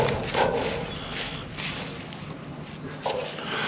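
Dry leaf and wood-chip mulch crunching and rustling in a few short scuffs as a fertilizer spike is handled and pressed into the ground by hand.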